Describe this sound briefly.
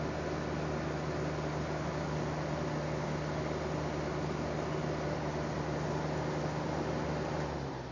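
Friedrich packaged terminal air conditioner (PTAC) running: a steady hum with a rush of air.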